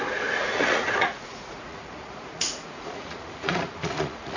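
Cloth pieces rubbing and sliding on a tabletop for about a second, then a sharp click and a few light knocks as the fabric is set under a sewing machine's needle. The sewing machine is not yet running.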